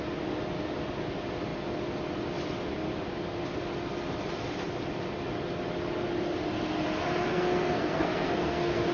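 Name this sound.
engine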